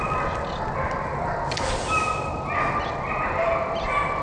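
A pack of hunting hounds baying on a deer drive: several drawn-out cries at different pitches, overlapping. There is one sharp click about two seconds in.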